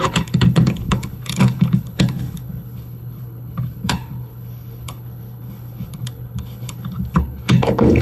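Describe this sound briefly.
Many irregular clicks and taps of a fold-out hex key working the reset screw of a Siemens manual fire alarm pull station, a reset that has to be screwed round rather than given one turn. A steady low hum runs underneath.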